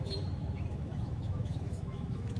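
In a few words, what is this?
monkey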